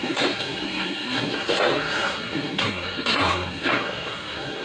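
Metal spoon clinking and scraping against an aluminium kadai as frying masala is stirred, with about six sharp clinks spread through, over a faint steady sizzle.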